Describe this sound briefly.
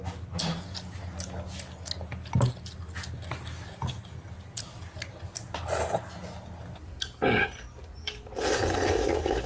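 A person eating Khmer noodle soup close to the microphone: chewing and slurping noodles, with small clicks of a metal spoon on a ceramic bowl.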